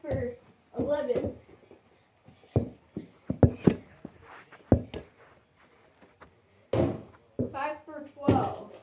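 A child's voice, words unclear, comes briefly near the start and again near the end. In the middle is a run of sharp knocks and thuds from a small basketball striking a toy hoop and the floor, with a louder knock a couple of seconds later.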